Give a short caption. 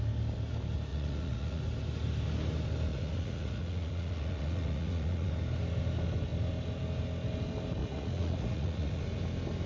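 Motorcycle engine of a motorized tricycle running steadily while under way, its low engine note shifting slightly a few times.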